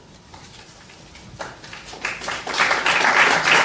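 Audience applauding: a short hush, then clapping starts about one and a half seconds in and grows louder into steady applause.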